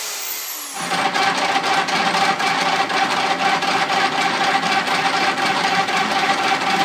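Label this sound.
metal shop tools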